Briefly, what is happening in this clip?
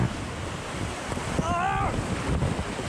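Rushing river water in a rapid, with wind buffeting the microphone in a heavy low rumble.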